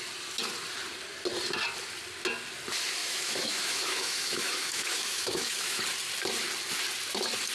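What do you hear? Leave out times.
Chicken pieces hitting hot oil and curry paste in a metal pot, sizzling loudly as a metal ladle stirs and clinks against the pot.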